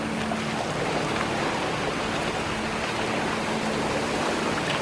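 Sea water rushing and splashing along the wooden hull of a sailing dhow under way, a steady wash of spray with no engine.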